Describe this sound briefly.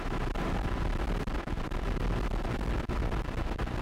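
Tiny whoop micro quadcopter in flight, heard through its onboard FPV camera feed: loud, harsh noise with a steady buzz.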